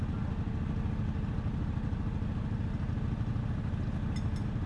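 ATV engine running steadily at low revs, with a couple of brief high clicks about four seconds in.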